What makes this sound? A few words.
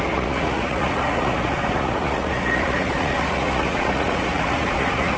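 motorbike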